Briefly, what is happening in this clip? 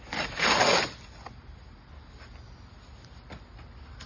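Cardboard storm-door shipping box being torn open along its side and the lid pulled back: scattered scraping and rustling of cardboard.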